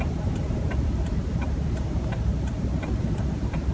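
Car interior at speed: a steady low road and engine rumble with a regular ticking of about two clicks a second from the turn-signal indicator.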